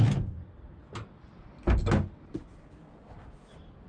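Clunks and knocks from handling the Toyota MR2's rear engine lid as it is lowered and checked for fit: one clunk at the start, a lighter knock about a second in, and a sharp double clunk about two seconds in.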